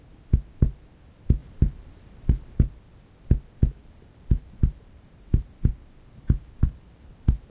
Hearbeat simulated by knocking against my sternum with my fist. First louder, then softer. Recorded indoors on a Zoom H1n.
beating, chest, heart, heartbeat